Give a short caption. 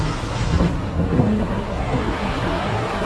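Sea waves breaking and washing through the shallows, with wind rumbling on the microphone.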